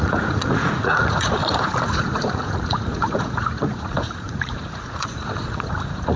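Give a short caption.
Water lapping against a kayak hull, with wind on the microphone and many small clicks throughout.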